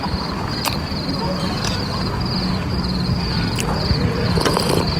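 Crickets chirping steadily in a fast pulsing trill, with a few sharp clicks of metal cutlery against a bowl and a short slurp near the end.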